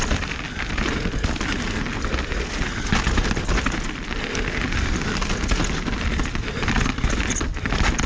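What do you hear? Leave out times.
A full-suspension mountain bike on Maxxis Assegai tyres rolling fast down a dirt and gravel singletrack. The tyres crunch over the trail surface, the bike rattles and clacks with many short knocks over the bumps, and a steady low rumble runs underneath.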